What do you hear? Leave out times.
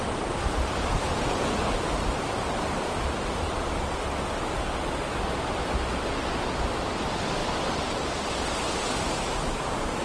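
Sea surf breaking on a sandy beach.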